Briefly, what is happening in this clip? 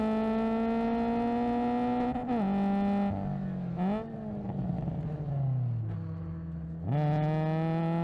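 ST5-class race car's engine heard from inside the cabin, running at steady part-throttle revs.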